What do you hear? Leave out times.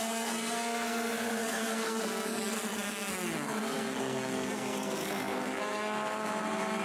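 A pack of four-cylinder compact dirt-track race cars running at racing speed, several engines droning at different pitches at once.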